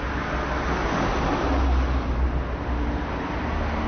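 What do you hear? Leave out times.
Dense rush-hour city street traffic: a steady wash of car engines and tyre noise with a low rumble underneath.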